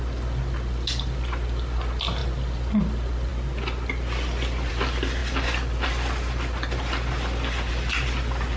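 Close-up mouth sounds of a person eating a piece of sushi roll: soft chewing with a few sharp mouth clicks, and a brief hummed "mm" about three seconds in.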